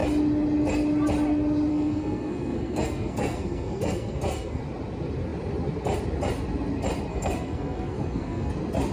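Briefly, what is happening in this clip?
ICF passenger coaches rolling past, their wheels clicking over the rail joints in quick groups over a steady rumble.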